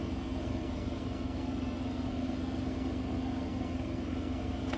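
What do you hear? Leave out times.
An engine runs steadily throughout.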